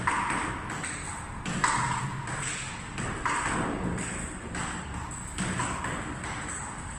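Table tennis rally: the ball clicks off the rubber-faced paddles and bounces on the table in a steady back-and-forth rhythm, about two to three hits a second.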